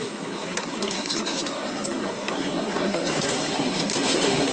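A motor hum that slowly grows louder, with a few sharp light clicks and rustles as a mesh insect screen is fitted over a van's open rear hatch.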